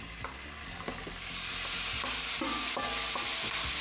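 Marinated beef chunks pushed from a stainless steel bowl into a hot frying pan with a wooden spoon. The pan starts sizzling loudly about a second in, over sharp knocks of the spoon on the metal bowl, some of which ring briefly.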